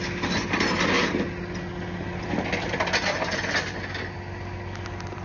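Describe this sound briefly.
Rollback tow truck's engine running steadily during loading.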